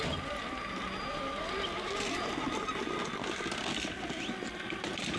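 Electric motor and geared drivetrain of an RC scale rock crawler whining as it climbs over rock, the pitch rising and falling with the throttle. A few sharp clicks from the tyres and chassis on the stone come near the end.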